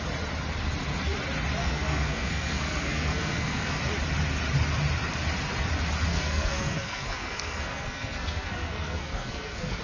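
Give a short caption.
Street traffic on rain-soaked, flooded city roads: a steady wash of car and tyre noise on wet pavement, with people's voices in the background.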